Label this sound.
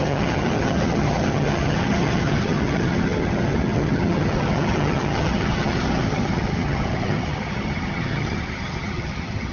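train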